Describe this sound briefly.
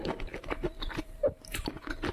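Close-miked chewing and crunching of whole raw shrimp, with many short crisp crunches in quick succession as the shell-on shrimp are bitten and chewed.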